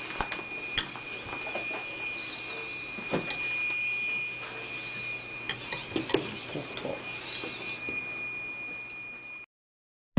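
Small biped robot's servo motors whining steadily as it walks, with scattered clicks and taps as its feet and joints move on the tabletop. The sound cuts off suddenly near the end.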